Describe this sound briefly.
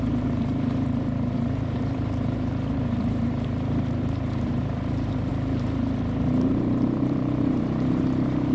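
Outboard motor running steadily while pushing an inflatable boat along a calm river, a constant low hum.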